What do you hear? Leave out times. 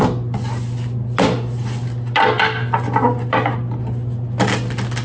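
Tarot cards being handled and laid down on a table: a dozen or so short, irregular taps and clicks over a steady low hum.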